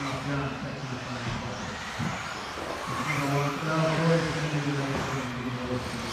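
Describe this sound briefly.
Electric 4WD RC buggies racing on a carpet track, their motors giving a thin high whine that rises and falls, under a voice talking.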